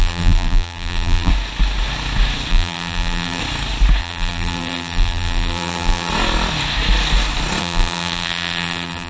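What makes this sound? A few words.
dirt bike engine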